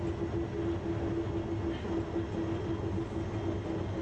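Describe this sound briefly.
Budapest tram running, heard from inside the passenger car.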